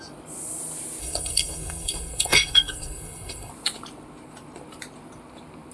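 Ceramic dishes being handled and set down, a few light clinks and knocks with one much louder sharp knock about two seconds in. Behind them is a faint high hiss from a high-pressure water spray, which stops about three and a half seconds in.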